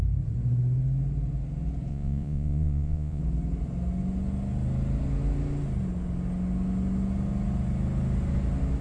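6.2-litre LS3 V8 in an FJ60 Land Cruiser accelerating from low speed, heard from inside the cabin. The engine note climbs and then drops at each upshift of the six-speed automatic, twice and again at the very end.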